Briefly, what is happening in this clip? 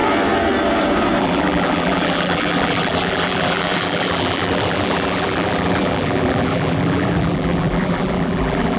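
Airbus A340-300's four CFM56 turbofan engines at take-off thrust as the jet passes low overhead in its climb.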